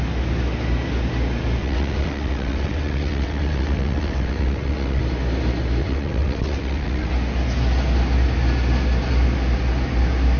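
ClimateMaster heat pump running with a steady low hum, getting a little louder near the end. A single light knock about two-thirds of the way through.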